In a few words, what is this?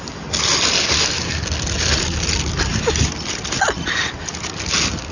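plastic bag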